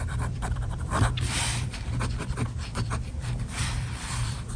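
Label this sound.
drawing on paper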